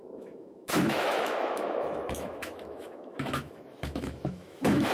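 AR-15 rifle in .223 firing a shot about a second in, the report dying away in a long echo. A few fainter shots follow, and a second loud gunshot comes near the end.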